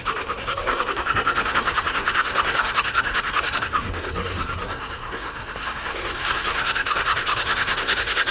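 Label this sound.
colored pencil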